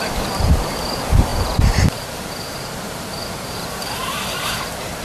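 Insects chirping faintly in a steady, pulsing high-pitched rhythm. Several low thuds sound in the first two seconds and cut off suddenly.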